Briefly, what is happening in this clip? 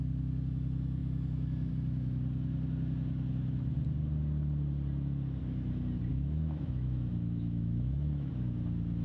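Nissan Skyline R34 GT-R's twin-turbo RB26DETT straight-six idling steadily at the exhaust.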